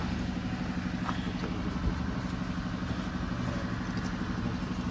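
An engine idling steadily: a low, even hum with a fast regular pulse.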